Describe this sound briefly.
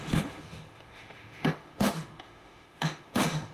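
Irregular sharp metallic clinks and knocks, some in quick pairs, from metal tools and small engine parts being handled and set down.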